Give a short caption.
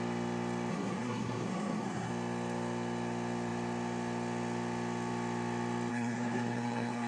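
Pulverizer grinding mill running steadily while grain is poured into its hopper.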